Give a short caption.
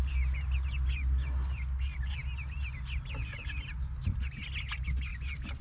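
Backyard chickens clucking and calling in quick, high chatter over a steady low rumble.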